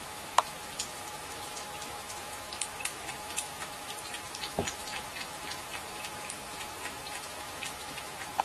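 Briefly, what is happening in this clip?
Brown tabby kitten lapping water from a stainless steel bowl: a faint, quick, irregular run of small wet clicks and drips.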